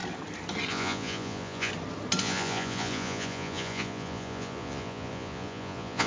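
Metal spatula stirring a watery mix of rice and diced potatoes in a metal kadai, scraping and clinking against the pan now and then over a steady low hiss from the pan on the heat.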